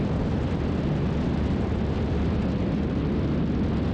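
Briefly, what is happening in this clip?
Steady wind rush buffeting the wing-mounted camera's microphone of a Cessna 152, with the light plane's piston engine droning underneath.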